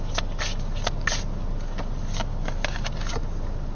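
A tarot deck being shuffled by hand: a quick run of soft card snaps and flicks that thins out and stops a little before the end.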